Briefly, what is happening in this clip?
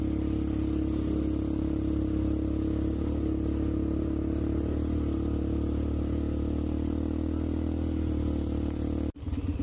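Quad bike (ATV) engines running at low speed.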